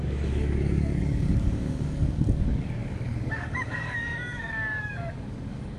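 White leghorn rooster crowing once, a call of nearly two seconds starting about halfway through and dropping in pitch at its end. A low rumble fills the first half.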